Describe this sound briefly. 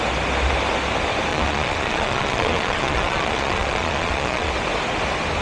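Heavy rain falling, a steady even hiss, with an uneven low rumble underneath.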